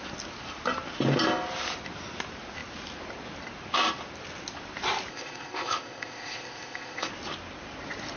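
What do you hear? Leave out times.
Kitchenware being handled.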